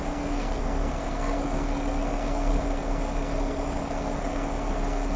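Interior sound of a Solaris Urbino 8.6 midibus standing at a stop: the engine idles with a steady low rumble and an even hum.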